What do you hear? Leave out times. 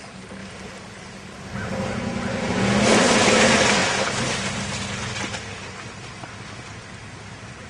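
Chevy Silverado pickup's engine revving as it powers through a mudhole, tyres churning mud and water.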